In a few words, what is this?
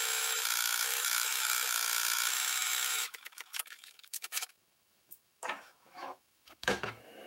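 embroidery machine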